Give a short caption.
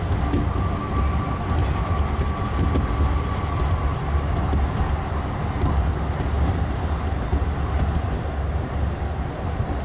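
Interior running noise of an AREX airport railway electric commuter train at speed: a steady low rumble from the wheels on the track.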